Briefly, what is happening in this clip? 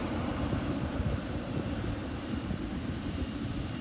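GE90 turbofan engines of a Boeing 777-300ER running at taxi power as the airliner taxis past: a steady jet whine and rumble.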